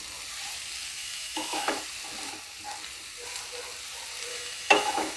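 Wooden spatula stirring and turning chopped radish leaves in a frying pan, with a faint sizzle of the vegetables frying underneath. Short scraping strokes come now and then, the sharpest near the end.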